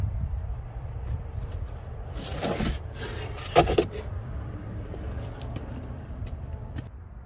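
A carpeted trunk floor panel being lifted and pulled out of a car's trunk: scraping and rustling as the board drags against the trunk lining, with a louder knock about three and a half seconds in and a small click near the end.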